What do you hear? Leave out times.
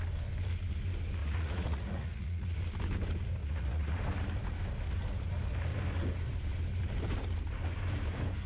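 Mountain bike rolling down a dirt singletrack, with wind buffeting the action camera's microphone in a constant low rumble. Tyres crunch on the dirt, and short knocks and rattles come from the bike over bumps.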